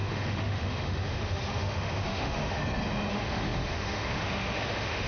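Double-stack intermodal container train rolling past: a steady rumble of the well cars' wheels on the rails.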